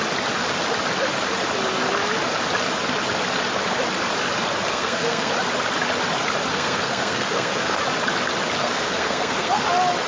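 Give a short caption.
Shallow rocky forest creek running steadily over stones, with a few brief faint calls scattered over the water noise.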